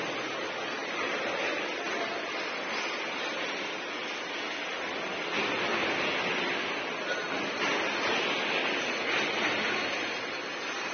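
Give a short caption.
Steady, loud rushing din of a large railway workshop hall, with no distinct machine rhythm or tone, swelling slightly now and then.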